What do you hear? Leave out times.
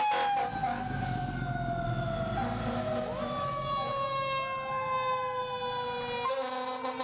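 Fire apparatus sirens wailing as Clifton Fire Department Truck 2 and Engine 5 pass.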